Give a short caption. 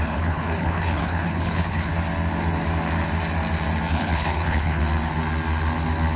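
X1400 industrial multirotor drone hovering, its propellers giving a steady, loud drone made of many layered pitched tones.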